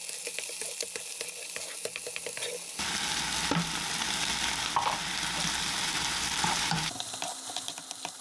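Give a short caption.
Egg and soft tofu frying in an oiled nonstick frying pan. A few light clicks and taps come first.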